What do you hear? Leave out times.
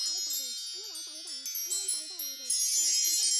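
Wind chimes tinkling continuously as a looped background track.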